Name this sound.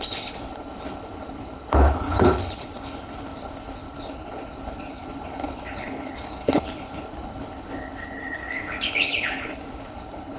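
bird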